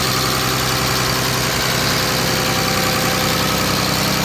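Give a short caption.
2012 Ram 5500's 6.7-liter Cummins inline-six turbo-diesel idling steadily.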